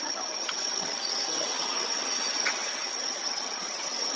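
Night insects, crickets among them, chirring in a steady high-pitched drone. Two sharp clicks cut through it, one under a second in and another about two seconds later.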